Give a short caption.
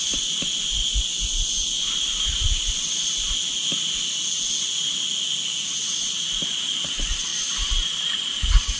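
Steady chorus of insects shrilling at several high pitches, evenly pulsing.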